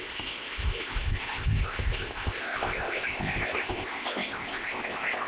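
Steady hiss of rain falling, with irregular low rumbles underneath.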